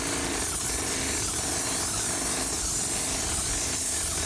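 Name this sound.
paint sprayer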